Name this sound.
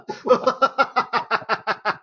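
laughter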